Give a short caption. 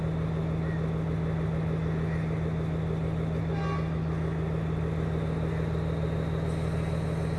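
Sri Lanka Railways S10 diesel multiple unit's engine running steadily at idle.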